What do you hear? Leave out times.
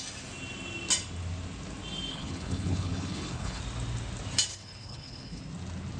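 A spoon and plate clinking, knocking and scraping against the rim of an aluminium pressure cooker as cooked rice is spooned and tipped into it, the sharp clinks coming in irregular clusters.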